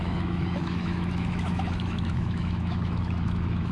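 Shallow water sloshing and trickling around a tarpon held in the water, over a steady low hum.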